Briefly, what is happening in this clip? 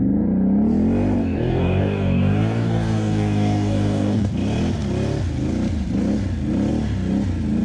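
Can-Am Outlander 850 XMR ATV's V-twin engine revving up and down again and again under load as it is ridden through mud.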